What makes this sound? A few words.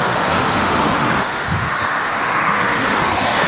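road traffic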